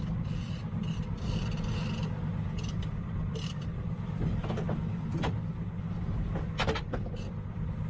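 Steady low rumble of a boat's outboard motor running at idle, mixed with wind and water. Scattered sharp clicks and knocks come at irregular times, with a cluster near the end.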